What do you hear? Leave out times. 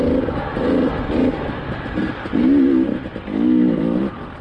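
KTM 300 EXC two-stroke single-cylinder enduro engine under way off-road.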